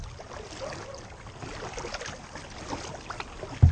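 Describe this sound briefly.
Lake water lapping and rushing along a kayak hull, broken by about ten dull, irregular knocks on the hull.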